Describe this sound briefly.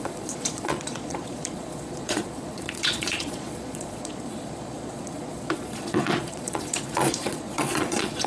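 Hands squishing and kneading soft, runny slime on a plastic tray: irregular wet clicks and pops.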